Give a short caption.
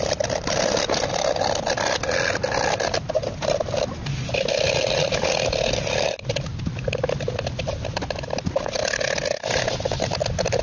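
Small knife blade scraping the fibrous husk off a coconut shell half in quick, repeated strokes, with a few short pauses.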